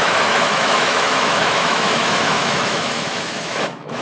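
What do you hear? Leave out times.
Homemade gas torch burning at a syringe needle tip, its jet flame hissing steadily and loudly. The gas comes from a chemical reaction in a sealed bottle.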